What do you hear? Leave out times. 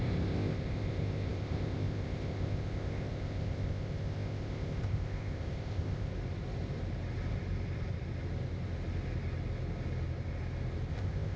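Cessna 172's engine idling, heard from inside the cockpit as a steady low drone with air noise, throttled back for landing and rollout.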